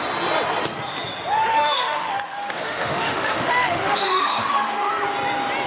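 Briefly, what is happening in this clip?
Indoor volleyball rally in a large hall: ball contacts and bounces on the court over a steady din of players calling and spectators chattering and cheering, with sharp impacts scattered throughout.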